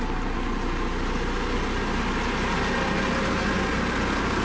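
Dynapac CC522 tandem asphalt roller's diesel engine running steadily with a low hum as the machine rolls over fresh asphalt.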